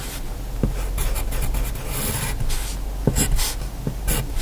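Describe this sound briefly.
Graphite pencil scratching across drawing paper as a figure is drawn: many short, irregular strokes with brief gaps, and a few longer continuous stretches.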